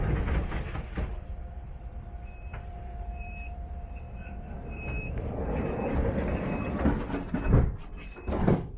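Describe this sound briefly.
Electric S-Bahn train heard from inside the carriage, running and slowing into a station, with a steady hum under the running noise.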